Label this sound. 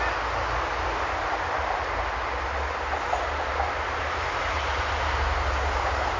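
traffic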